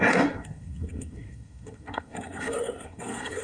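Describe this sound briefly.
Sharp metal knocks and clacks of an espresso machine's portafilter being handled.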